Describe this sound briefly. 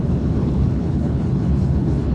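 Cabin noise inside an Airbus A330-200 climbing after takeoff, heard at a window seat over the wing: a steady, deep rush of jet engines and airflow.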